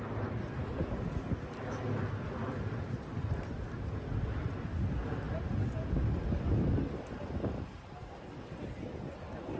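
Gusty wind rumbling on the microphone, loudest about five and a half to six and a half seconds in, with rain pattering on the umbrella overhead.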